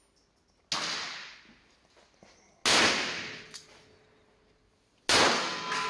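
Three revolver shots, about two seconds apart, each with a long fading tail.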